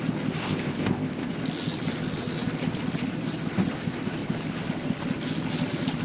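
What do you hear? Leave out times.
Boat engine running steadily with a low hum, with wind and water noise on the microphone.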